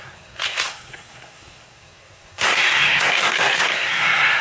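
Two sharp clicks under a second in, then a Ruger SR-22 .22 LR semi-automatic rifle fires about five quick echoing shots and stops, a feeding failure from the HC3R 45-round magazine.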